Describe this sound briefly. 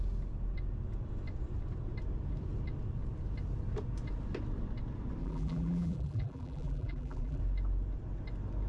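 Iveco HGV heard from inside its cab while driving: a steady low drone of diesel engine and road noise, its pitch shifting now and then.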